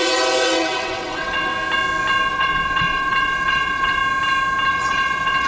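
Approaching locomotive's air horn sounding a chord, which stops about a second in. Then the grade-crossing warning bell rings about three times a second as the crossing gate arm lowers, a sign that the crossing signals are active for an oncoming train.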